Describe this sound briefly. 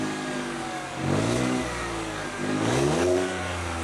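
2014 Mini One's 1.2-litre turbocharged three-cylinder engine free-revving while stationary, heard at the exhaust tailpipe.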